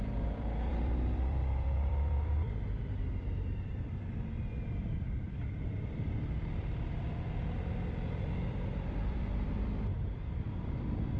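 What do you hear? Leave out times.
Honda ST1300 Pan European's V4 engine pulling up through the revs several times, dropping back between rises as the motorcycle accelerates and shifts gear, over steady wind and road noise.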